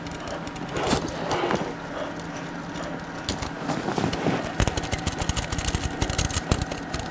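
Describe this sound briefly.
Light metallic clicking and rattling of steel diesel fuel injector hard lines and their union nuts as they are unscrewed and handled by hand.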